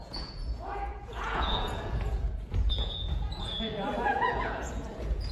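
Family badminton rally in a large gym hall: a racket hits the shuttle sharply about two and a half seconds in, with footsteps and shoe squeaks on the wooden floor. Players call out to each other, and the hall echoes.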